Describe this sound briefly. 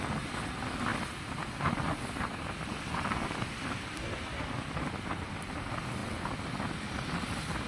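Wind buffeting the microphone over the engine and tyre noise of a Yamaha underbone motorcycle cruising at about 60 km/h on a wet road.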